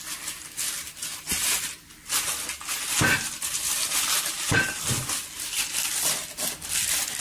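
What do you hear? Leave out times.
Clicks and knocks of a hard plastic screw-top eyepiece case being opened and handled.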